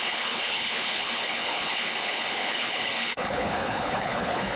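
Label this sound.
gas torch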